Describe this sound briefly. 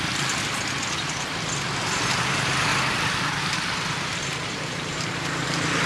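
Outdoor traffic noise.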